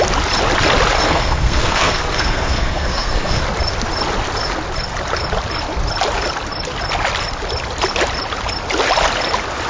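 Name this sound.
water splashing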